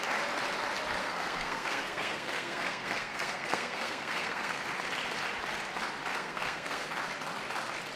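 Audience applauding, a steady spatter of many hand claps that eases off a little near the end.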